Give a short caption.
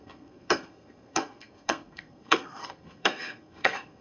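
Metal spoon and fork clinking against a ceramic plate while a salad is eaten.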